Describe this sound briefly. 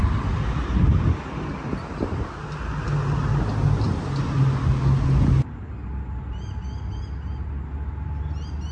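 A G:link light-rail tram running past, a broad rushing noise with a low hum.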